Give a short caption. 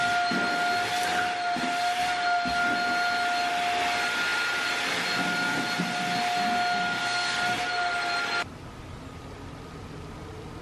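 A Shark vacuum cleaner running with a steady high whine over a hiss as it sucks up fine dust.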